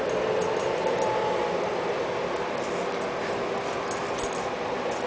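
Steady background hum with faint held tones, and a few light clicks and clinks from kittens at play: a couple about a second in and a small cluster about four seconds in.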